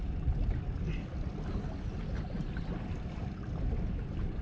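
Wind buffeting the microphone in a steady low rumble, with water washing against the boat's hull.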